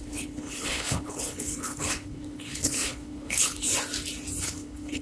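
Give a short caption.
Two people chewing sauced fried chicken: faint, irregular wet smacks and mouth clicks over a steady low hum.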